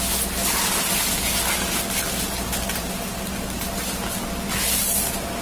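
Paper napkins rustling faintly and brushing against a tabletop as hands fold them into triangles and smooth them flat, with a longer swish about four and a half seconds in.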